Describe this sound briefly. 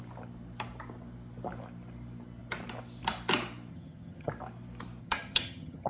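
Someone drinking in long gulps from a 1.5-litre plastic water bottle.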